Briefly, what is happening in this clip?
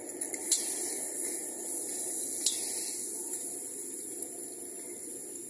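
An egg frying in hot oil in a steel wok, sizzling steadily over a low steady hum.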